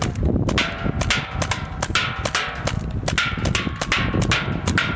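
A paintball marker fired repeatedly at an uneven pace, about three to four sharp pops a second.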